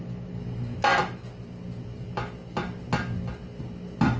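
Metal spoons clinking against each other and a metal baking pan while dough is portioned: a sharp clink about a second in, then four lighter taps.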